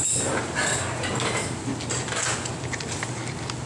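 Scattered light knocks, clicks and rustles of objects being handled at a wooden lectern with a microphone on it.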